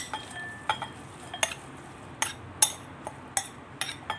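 Spoon clinking against glass bowls as sprouted moong salad is scraped from one bowl into another and mixed. About a dozen sharp, irregular clinks, several in quick succession near the end.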